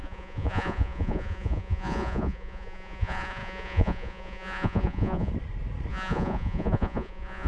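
Wind buffeting a GoPro Hero 11's microphone on a fast bicycle descent: a loud, steady low rumble with irregular gusts surging about once a second.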